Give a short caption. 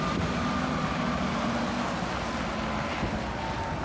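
Kalmar DC13-600 heavy forklift running, with a low engine note and a thin steady whine.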